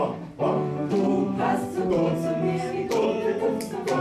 Salon Petra - geburtstag / birthday
22.03.2009 00:05 1st birthday of salon petra under new owners
Berlin, Germany, 22 March 2009, 00:05